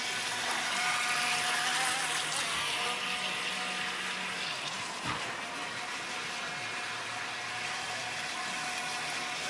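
Small radio-controlled speedboat (Josway Magic Vee) running at speed: a thin motor whine over a steady rushing hiss, with one sharp knock about five seconds in. The sound stops abruptly near the end.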